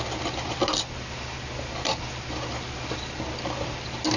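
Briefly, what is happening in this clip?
Light clicks and small knocks of the wires and their ceramic insulating beads being handled inside the metal housing of an old electric hotplate, with a handful of sharper clicks scattered through.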